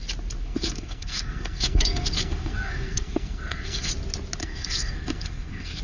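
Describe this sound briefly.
Kitchen knife cutting watermelon flesh away from the rind.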